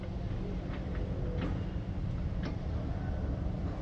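Steady low rumble of a car repair shop, with a handful of light metallic clicks and taps as the rear wheel hub and suspension parts are handled.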